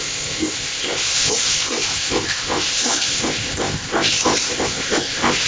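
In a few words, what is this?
steam locomotive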